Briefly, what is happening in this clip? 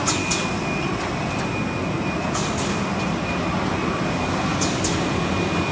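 Automatic rigid box making machine running.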